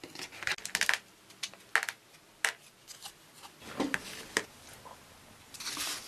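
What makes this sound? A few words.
electric drill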